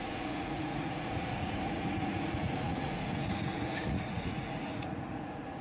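Glassworking gas torch flame hissing steadily over a steady low hum as a small glass figure is heated; the hiss cuts off suddenly about four and a half seconds in, leaving the hum, with a low knock near the end.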